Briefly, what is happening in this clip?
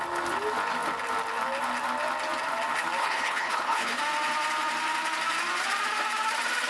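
Electric motorcycle drive motor whining and its chain running as the raised rear wheel spins under light throttle.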